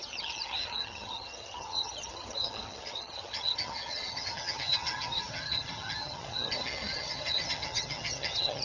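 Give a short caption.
Bush ambience of birds and insects.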